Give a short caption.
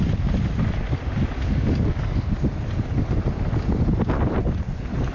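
Heavy wind buffeting on a GoPro Hero 9's microphone as a mountain bike rides downhill at speed, with frequent knocks and rattles over rough trail.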